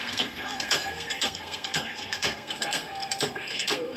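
Regular metallic ratcheting clicks, about two a second, from the press being worked on a Bajaj RE steering knuckle to press out the pivot pin.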